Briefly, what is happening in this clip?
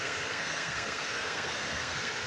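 Steady rush of a small waterfall pouring over a rock ledge into a pool.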